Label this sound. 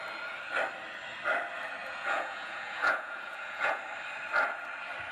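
model train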